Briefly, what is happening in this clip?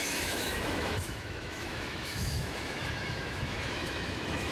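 Loaded stone hopper cars rolling past close by, their wheels clacking over the rail joints.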